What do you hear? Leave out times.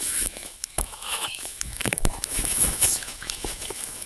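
Handling and rustling noise of a phone being moved about against bedding.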